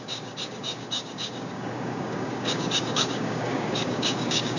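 A lemon being zested on a long stainless rasp-style zester, in quick runs of short scraping strokes, about five a second, with a short pause about two seconds in. A steady rushing noise underneath grows louder.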